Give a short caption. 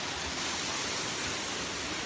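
Steady rush of a small waterfall plunging into a pool.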